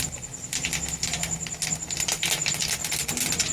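Whole cumin seeds, bay leaves and whole garam masala crackling in smoking-hot mustard oil in a kadai, as the tempering (phoron) fries: a rapid, irregular run of small pops and sputters.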